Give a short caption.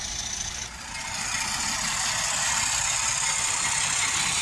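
HO scale model trains running on the layout track: a steady whir and rattle of motors and metal wheels on the rails.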